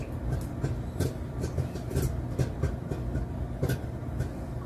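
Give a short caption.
Popcorn popping.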